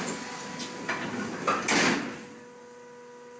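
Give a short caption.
Sliding passenger doors of an SNCF Z 5300 electric commuter train closing.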